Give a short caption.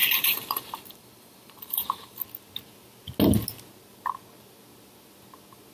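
Jewelry pliers and a spool of silver wire handled on a canvas-covered worktable.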